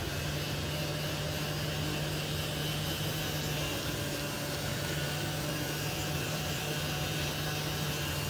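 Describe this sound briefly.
Pneumatic random orbital air sander running steadily while sanding a part, a constant hum over a rushing noise.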